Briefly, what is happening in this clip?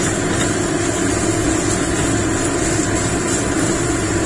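A steady mechanical hum like a running motor, unchanging throughout.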